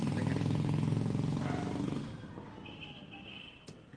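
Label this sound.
vehicle engine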